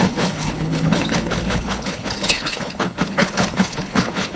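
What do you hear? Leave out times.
Rubble of bricks and debris clattering and crashing out of a tipped barrel onto pavement, a long stream of knocks and breaking sounds.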